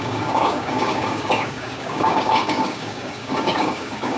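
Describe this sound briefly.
Toshiba Star Crystal Drum washing machine draining its wash water: a steady trickle with irregular gurgles, plops and drips as the water runs out of the tub.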